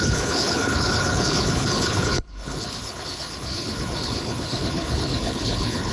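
Helicopter running on the ground after landing, its turbine and turning rotor making a steady, evenly pulsing whoosh, with rain falling. About two seconds in, the sound cuts off abruptly, then comes back a little quieter.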